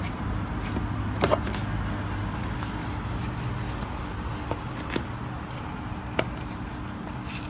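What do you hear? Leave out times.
Handling of a watch presentation box and its paper booklet.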